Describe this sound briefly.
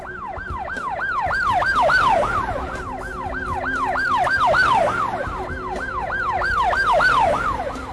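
Emergency-vehicle siren in a fast yelp.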